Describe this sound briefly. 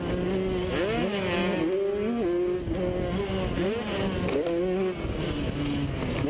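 Kawasaki KX85 two-stroke single-cylinder engine revving up and dropping back again and again under hard riding, its pitch rising and falling, with wind rushing over a helmet-mounted camera.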